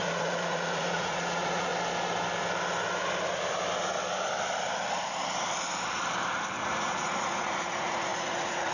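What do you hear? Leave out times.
Two radio-controlled scale model helicopters flying together, their motors and rotors giving a steady whirring drone that swells and shifts in tone as they move past and away.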